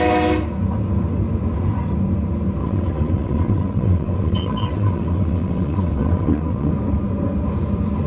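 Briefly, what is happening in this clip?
Diesel locomotive of a Tasrail ballast train running with a steady rumble of engine and wheels on the rails.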